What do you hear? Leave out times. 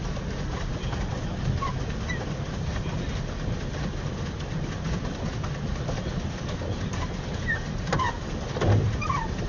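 Swan pedal boat's paddle wheel churning the water as it is pedalled, a steady churning noise.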